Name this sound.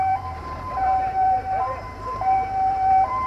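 siren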